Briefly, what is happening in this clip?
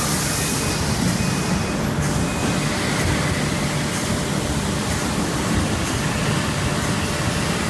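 Machinery of an automated sand-core-making line running with a steady hum, broken by bursts of compressed-air hiss.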